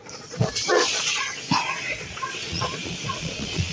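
Raccoons foraging on dirt ground, with a short animal call about a second in, then faint soft chirps and scuffling.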